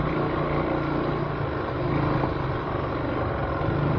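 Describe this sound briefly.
Off-road vehicle's engine running steadily, its pitch wavering a little.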